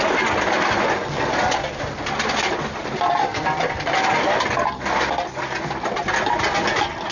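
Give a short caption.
Empty drink containers clattering and rattling as they are tipped into a container-deposit recycling machine, a dense run of clinks and knocks.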